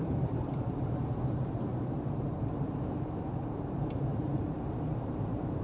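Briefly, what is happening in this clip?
Car cabin noise while driving.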